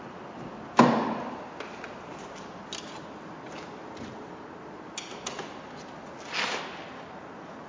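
Hand work on a car's front door while its handle and trim are being fitted: a sharp loud knock about a second in, a few light clicks, a short scraping rustle, and another loud knock right at the end.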